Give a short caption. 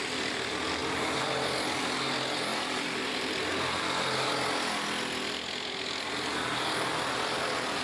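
Several four-stroke racing kart engines running at race pace.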